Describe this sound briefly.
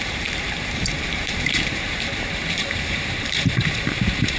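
Underwater sound heard through a diving camera's waterproof housing.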